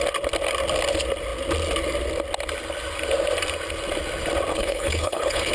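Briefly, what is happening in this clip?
Mountain bike descending a rough dirt singletrack, heard from a camera on the handlebars: a steady rumble of wind and tyres with many small rattles and knocks as the bike runs over bumps.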